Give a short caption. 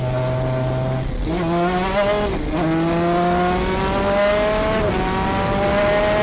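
Onboard sound of a 250cc twin-cylinder two-stroke superkart engine under heavy wind rush.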